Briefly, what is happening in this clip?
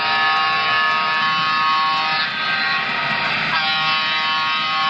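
Sound decoder of an N scale Broadway Limited Paragon4 EMD F3 diesel locomotive playing a multi-chime air horn: two long blasts.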